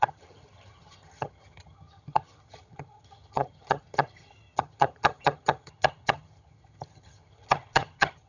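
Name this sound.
cleaver chopping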